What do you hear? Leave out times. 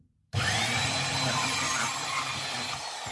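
Scattered knocks and clatter of tools and metal being handled.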